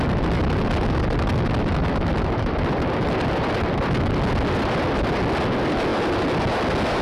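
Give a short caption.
Strong wind blowing across the camera's microphone: a loud, unbroken rush of noise that pushes the recording close to its limit.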